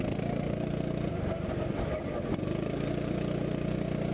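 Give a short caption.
Kart engine heard from onboard, running hard under throttle with a steady buzzing note that eases off and picks up again a few times.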